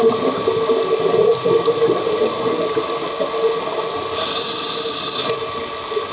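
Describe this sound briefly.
A scuba diver breathing through a regulator underwater.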